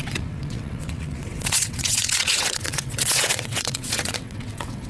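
Magic: The Gathering draft booster pack's foil wrapper being crinkled and torn open. The crackly rustle is densest from just under two seconds in to about four seconds in, with lighter handling rustle around it.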